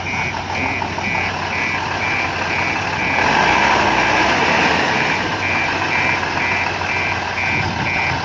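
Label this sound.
reversing alarm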